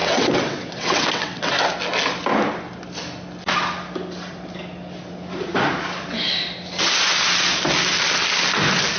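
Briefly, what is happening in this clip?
Knocks and rustling as parts and small plastic bags are handled in a cardboard box with a moulded pulp insert.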